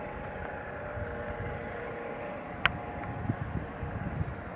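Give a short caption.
Air ambulance helicopter flying at a distance: a steady turbine whine over rotor noise.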